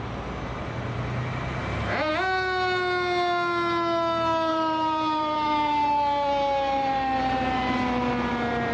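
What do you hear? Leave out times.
A fire engine's diesel engine runs.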